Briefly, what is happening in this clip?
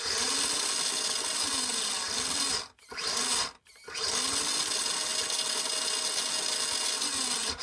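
Radio-controlled buggy's electric motor and drivetrain whining as the wheels spin freely on a bench stand, in three throttle bursts with the pitch rising and falling.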